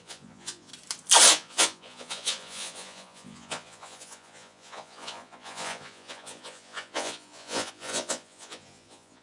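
Paper masking tape being pulled off the roll and torn, with crinkling as the strips are pressed down over cardboard. The loudest rip comes about a second in, followed by a shorter one, then scattered smaller rips and crinkles.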